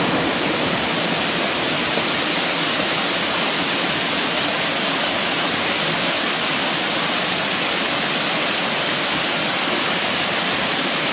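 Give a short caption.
Waterfall cascading over rock into pools: a steady rushing of falling water.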